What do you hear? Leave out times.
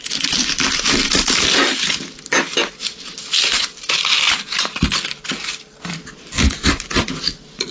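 Dry, papery onion skin crackling and tearing as a yellow onion is trimmed with a paring knife and peeled by hand, in irregular bursts, with a few short knocks on the wooden cutting board.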